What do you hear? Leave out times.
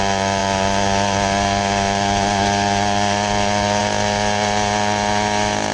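80cc two-stroke motorized-bicycle engine running as the bike is ridden.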